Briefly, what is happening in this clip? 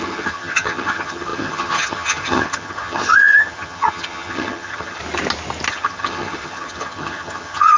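Twelve-day-old Akita puppies squeaking while nursing.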